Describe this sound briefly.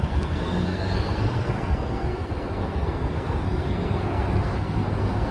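Low, steady rumble of a train approaching along the line.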